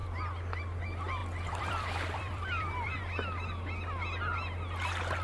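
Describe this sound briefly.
A flock of gulls calling over open water, with many short overlapping cries throughout. A steady low hum runs underneath.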